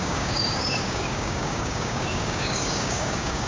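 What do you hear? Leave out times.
Steady rushing of a shallow river running over rocks, with birds giving short, high chirps now and then.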